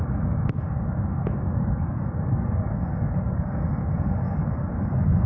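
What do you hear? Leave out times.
Steady low road and engine rumble inside a moving car's cabin.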